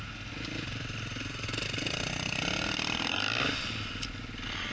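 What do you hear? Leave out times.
Dirt bike engine running at low, easy throttle, heard from a helmet camera.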